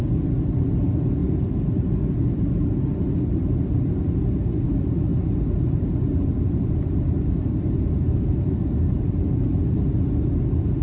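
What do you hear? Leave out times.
Steady low rumble inside the cabin of a Boeing 757-300 airliner: engine and airflow noise heard from an economy window seat, with no sudden thump or surge.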